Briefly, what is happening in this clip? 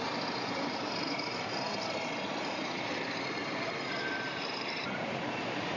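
Steady crowd chatter mixed with a continuous engine-like running sound from a 1:14-scale RC Scania truck driving slowly.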